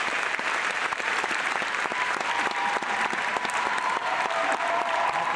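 Large audience clapping steadily, with a few long held tones (cheers or whistles) over the clapping.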